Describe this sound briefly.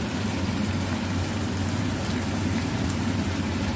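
Chicken and lemon basil leaves sizzling in a nonstick frying pan as a wooden spatula stirs them, with a couple of sharp knocks of the spatula against the pan, over a steady low hum.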